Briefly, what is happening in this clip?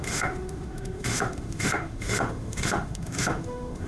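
Chef's knife slicing a white onion on a wooden cutting board.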